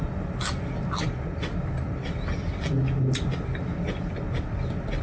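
Mouth-made chewing and lip-smacking sounds of a mock mukbang: a string of sharp, irregular wet clicks, roughly two a second, with a brief low hum about two and a half seconds in.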